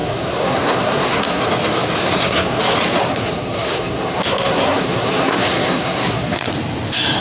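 Ferret digging in a tub of dry rice: grains rustling and pattering, with irregular sharp clicks and a louder scratchy burst near the end.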